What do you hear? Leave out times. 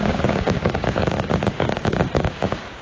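Fireworks going off: a loud, dense crackle of countless small pops from bursting crackling stars.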